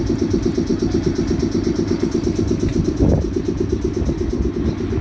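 A JR 719 series electric train standing at the platform, with its underfloor air compressor running in a steady, rapid chugging pulse. A single short thump comes about three seconds in.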